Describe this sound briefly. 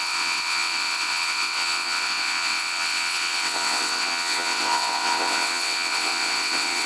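A few small clicks.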